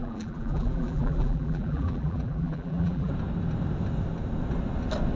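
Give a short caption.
A vehicle's engine and road noise heard from inside the cab while driving at low town speed: a steady low rumble.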